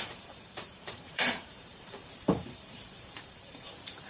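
Handling noises from hooking a load up to a bench power supply: one sharp click about a second in, a duller knock about a second later, and a few faint ticks.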